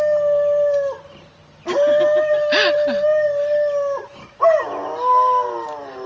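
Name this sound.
dog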